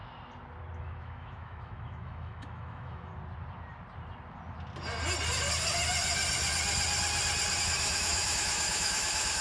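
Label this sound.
starter motor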